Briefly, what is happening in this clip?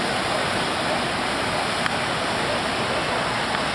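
Steady rushing of a FlowRider sheet-wave machine: a thin, fast sheet of pumped water pouring up and over the wave surface in a constant roar of spray.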